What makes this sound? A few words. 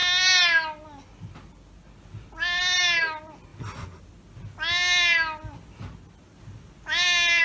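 cat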